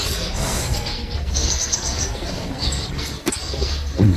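Small songbird singing: fast high trills of repeated notes, twice, over a low steady background hum.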